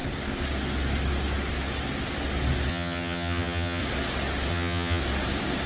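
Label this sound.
truck wash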